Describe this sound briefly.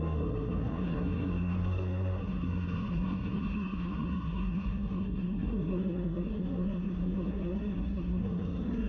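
A 1999–2004 Ford Mustang race car's engine heard from the cockpit under racing load.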